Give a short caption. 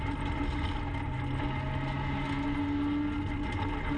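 Peugeot 208 R2 rally car's 1.6-litre four-cylinder engine driven hard, heard from inside the stripped cabin: revving high and loud, its pitch climbing and dropping again and again as it shifts gears, over steady road and tyre noise.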